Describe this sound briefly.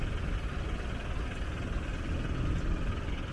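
Steady hum of city road traffic, a continuous low rumble and hiss with no single event standing out.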